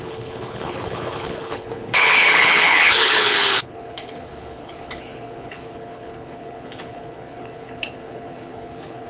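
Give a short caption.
Steel fabrication.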